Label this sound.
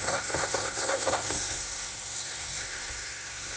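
frying pan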